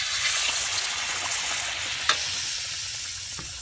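A batter-coated banana slice is dropped into hot oil in a wok, setting off a sudden burst of sizzling that fades slowly. There is a sharp pop a little past halfway and a smaller one near the end.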